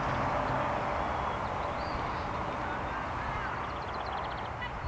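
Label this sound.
birds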